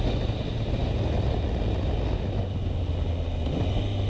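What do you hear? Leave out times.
Yamaha MT-09 motorcycle engine running under way. It holds steady revs for long stretches and rises in pitch several times as it accelerates.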